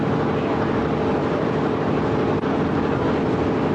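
Boat engine running steadily, a constant drone under a wash of noise.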